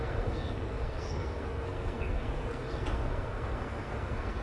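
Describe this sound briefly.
Outdoor ambience: a steady low rumble of wind on the microphone, with scattered short bird chirps.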